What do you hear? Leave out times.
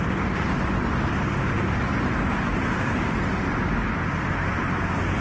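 Steady roar of motorway traffic, the tyre and engine noise of cars passing at speed, with a deeper rumble swelling up several times as vehicles go by.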